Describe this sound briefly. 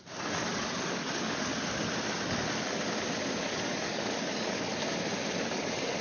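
A quieter stretch with a faint, fast high chirping and a few low thumps.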